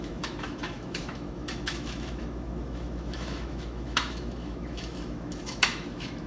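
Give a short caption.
Scissors cutting paper in short, irregular snips.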